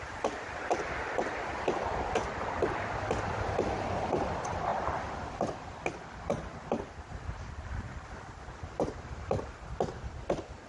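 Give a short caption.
Hatchet chopping into a fallen tree branch.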